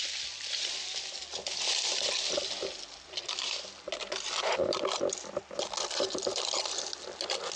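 Hand-digging through soil and leaf litter in an old bottle dump: irregular scraping and crunching, with sharp clinks of buried glass knocking together.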